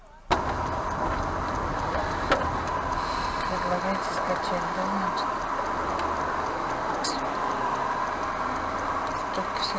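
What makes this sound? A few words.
car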